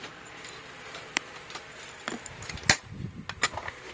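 Handling of a metal spoon lure over plastic-wrapped packets: a few separate sharp clicks and taps, the loudest about three seconds in.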